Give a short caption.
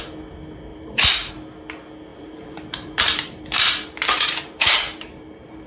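Glock 17L being reassembled and function-checked: about seven sharp metallic clacks as the slide is seated on the frame and the action is worked, spaced irregularly with quiet gaps between.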